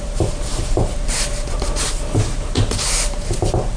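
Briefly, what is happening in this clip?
Hands pressing and smoothing yeasted bread dough on a floured wooden board: faint, repeated brushing and rubbing with a few light taps.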